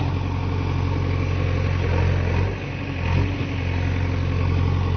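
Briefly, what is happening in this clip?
JCB 3DX backhoe loader's diesel engine running steadily under load, with a few brief knocks and dips in the engine note along the way.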